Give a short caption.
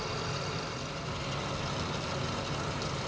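Milling machine running steadily with a half-inch end mill taking a light finish pass in a 4140 steel pocket, a constant machining drone.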